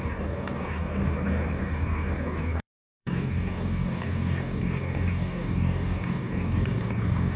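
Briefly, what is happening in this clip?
An engine running steadily with a low, pulsing hum.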